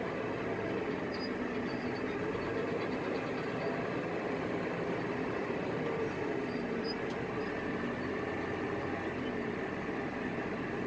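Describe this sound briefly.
Off-road dump truck's diesel engine running steadily under load while the truck climbs a dirt pile, heard from inside the cab.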